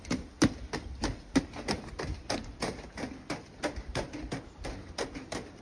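Quick, irregular footsteps on a wooden boardwalk covered in wire mesh: a child running and an adult walking behind, several sharp taps a second.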